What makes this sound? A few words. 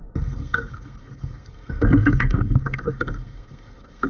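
fish splashing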